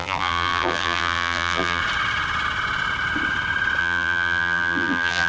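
Insects buzzing, a steady high drone that starts abruptly about half a second in and holds, with a few faint knocks.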